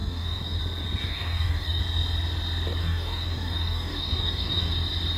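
A motor running steadily: a low hum with a thin, high-pitched whine held above it.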